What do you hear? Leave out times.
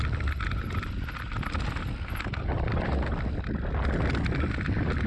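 Mountain bike descending a gravel trail, heard from a bike-mounted camera: wind buffeting the microphone over the steady noise of tyres rolling on loose gravel, with many small knocks and rattles as the bike goes over bumps.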